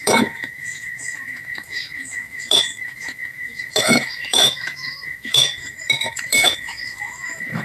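Metal cutlery clinking and scraping against a ceramic bowl while noodles are scooped up, in about seven separate sharp clinks. A steady high-pitched whine runs underneath.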